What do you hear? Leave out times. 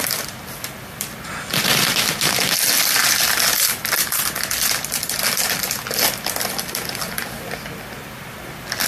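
Foil blind bag and cardboard packaging of a Funko Mystery Mini crinkling and crackling as it is handled and pulled at to open it. It comes in scattered sharp crackles.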